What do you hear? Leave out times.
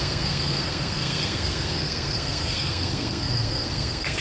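Outdoor ambience: a low rumble and a steady high hum.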